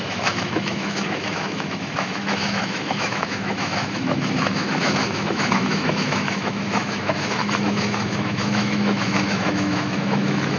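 Footsteps on grass with light tapping and handling clicks, over a faint steady low hum that starts about three and a half seconds in.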